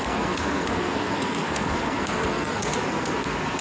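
Typing on a computer keyboard: a run of light, irregularly spaced key clicks over a steady background hiss.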